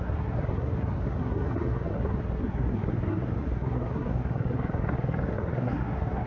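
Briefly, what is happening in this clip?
V-22 Osprey tiltrotor in helicopter mode, its rotors making a steady, deep pulsing drone as it descends to land and hovers just above the water.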